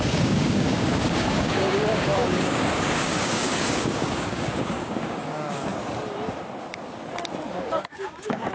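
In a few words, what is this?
sledding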